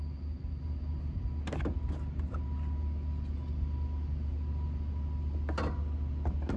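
A steady low mechanical hum, with a few sharp clicks and knocks about one and a half seconds in and twice near the end as an LED pod fog light on its metal bracket is handled against the plastic fog light housing of the bumper.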